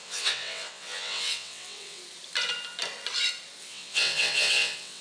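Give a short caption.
Hot oil in a kadai sizzling steadily with deep-frying pakodas.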